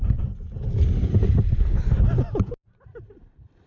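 Low rumbling buffeting on the microphone of a camera on a boat's deck, with scuffling and brief shouts. About three seconds in it cuts off to near silence.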